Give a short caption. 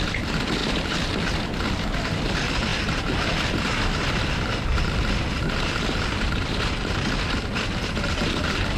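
Steady rolling and wind noise of a bicycle ride along a brick-paved street.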